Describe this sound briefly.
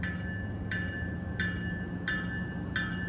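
MBTA commuter train arriving at a station.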